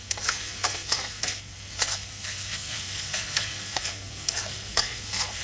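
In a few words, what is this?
stir-frying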